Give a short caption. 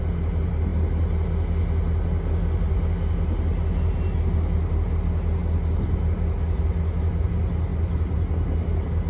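Diesel-electric locomotives idling with a steady, deep engine drone and no change in pitch.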